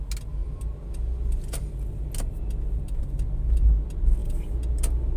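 Car driving in town traffic, heard from inside the cabin: a steady low engine and road rumble with scattered sharp clicks and rattles.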